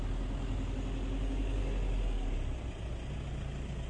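Slow street traffic: the steady low hum of car engines running in a line of cars. The deepest part of the hum fades about two and a half seconds in.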